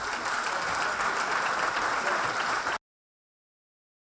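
Lecture-theatre audience applauding, steady and dense, cut off suddenly about three seconds in.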